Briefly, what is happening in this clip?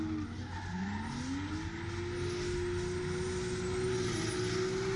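Nissan Silvia S15 drift car with a 2JZ-GTE straight-six, driven hard in a drift.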